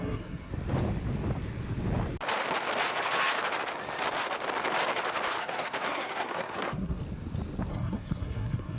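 Wind buffeting an action camera's microphone on a moving bicycle in traffic: a low, rumbling rush. About two and a half seconds in it cuts abruptly to a bright hiss with little low end. After about four and a half seconds it cuts back to the rumble, with a few faint ticks near the end.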